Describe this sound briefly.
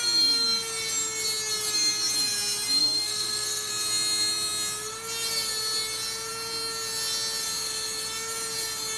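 Dremel rotary tool running at a steady high whine while grinding into a diecast metal truck cab.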